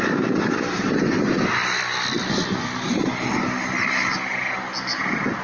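Wind buffeting the microphone in uneven gusts, a low rumble that swells and fades, with a few faint high chirps over it.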